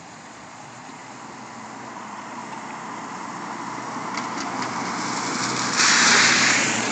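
A vehicle approaching on a wet road: tyre hiss over a low steady engine hum, growing louder over several seconds, then suddenly much louder about six seconds in.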